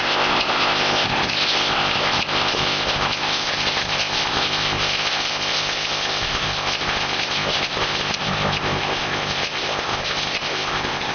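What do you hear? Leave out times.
Heavy rain pelting a car's roof and windshield, heard from inside the cabin as a steady, loud hiss.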